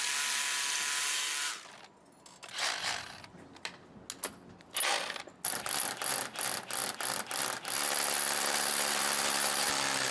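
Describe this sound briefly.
Cordless SDS-plus rotary hammer drilling a masonry bit into soft, loose brick.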